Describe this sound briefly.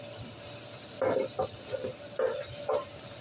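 Diced chicken simmering and sizzling in its own watery juices in an electric skillet: a steady low hiss broken by scattered sharp pops and spits as the liquid cooks off.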